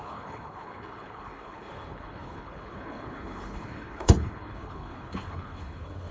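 A car door, probably the 1957 MGA roadster's, shut once with a single sharp slam about halfway through, over a low steady rumble.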